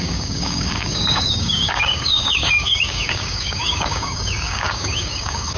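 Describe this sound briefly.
Countryside ambience.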